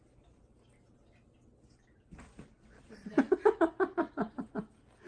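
A person laughing close to the microphone: a quick run of about ten short ha-ha bursts starting about two seconds in, then a brief falling vocal sound.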